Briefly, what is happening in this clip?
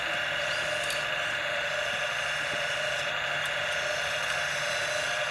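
Huina RC excavator's small electric motors whining steadily as the boom, arm and bucket work and the upper body swings.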